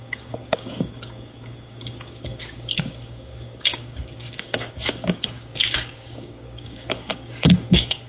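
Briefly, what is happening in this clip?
Blue water slime being squeezed and poked by hand, making irregular wet clicks and small pops, with a few louder snaps, over a faint steady low hum.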